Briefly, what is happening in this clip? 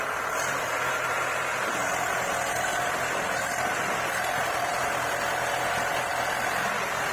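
Diesel engines of a JCB 3DX backhoe loader and a Mahindra 575 DI tractor running steadily.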